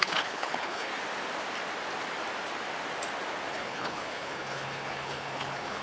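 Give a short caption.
Hikers walking on a gravel forest trail.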